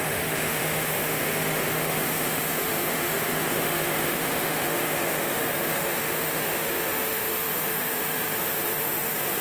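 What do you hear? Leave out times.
Engine of a Wood-Mizer portable sawmill running steadily at a constant pitch, an even mechanical hum with no change.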